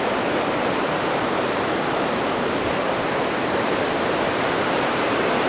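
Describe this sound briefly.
Steady rush of a whitewater river.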